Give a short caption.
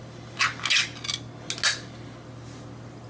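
A small cat food cup being handled and opened by hand.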